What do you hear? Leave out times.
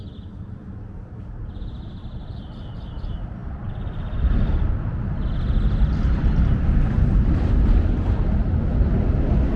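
Small birds calling in short, repeated chirping phrases over a low outdoor rumble.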